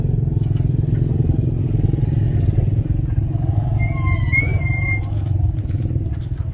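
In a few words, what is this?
motorcycle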